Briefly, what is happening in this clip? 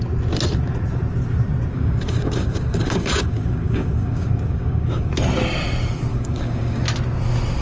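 Hands working on the wiring in an air handler's electrical compartment: scattered clicks, taps and knocks of metal and plastic parts.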